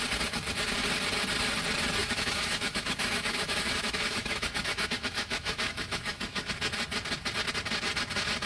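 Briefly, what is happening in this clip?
Two Blinky strobe pellets, F2 firework strobes, burning together and giving a dense, rapid string of sharp pops, one with each flash.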